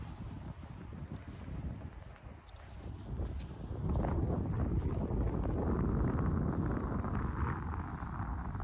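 Wind buffeting the microphone with a low rumble that grows louder about halfway through, over uneven crunching footsteps in fresh snow.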